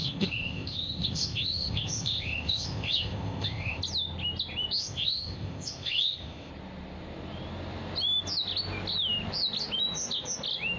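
White-rumped seedeater (grey singing finch, 'edel sanger') singing a fast, continuous run of high, sliding whistled notes, breaking off for about two seconds midway and then singing again until near the end. A steady low rumble runs underneath.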